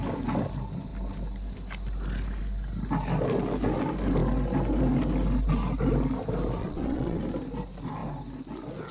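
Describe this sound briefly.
Lions and a leopard calling aggressively at one another in repeated outbursts during a fight over a kill in a tree.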